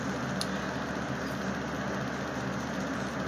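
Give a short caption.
Steady mechanical hum and hiss, even throughout, with a couple of faint clicks.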